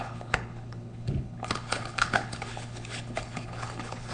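A folding knife slits the sticker seal on a cardboard ration box with a couple of sharp clicks. From about two seconds in, the box flaps are pulled open and the cardboard and packaging inside crinkle and rustle.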